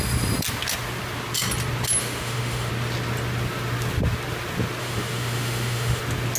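A few sharp metal clicks and a knock from a wrench on the crankshaft bolt of a Subaru SOHC EJ flat-four as the engine is turned over by hand, bringing the next cylinder up for its leakdown test. A steady low hum runs underneath.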